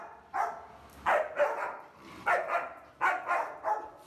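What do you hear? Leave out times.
Dogs (a Rottweiler, a German Shepherd and a Labrador) barking in quick runs while play-fighting.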